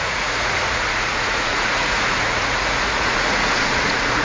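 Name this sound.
river water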